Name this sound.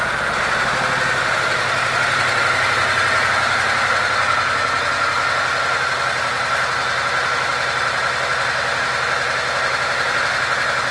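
motorcycle engine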